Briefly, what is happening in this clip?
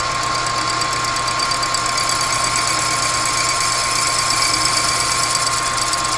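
Metal lathe running with a steady whine and hum as it spins the chuck holding the welded clutch housing.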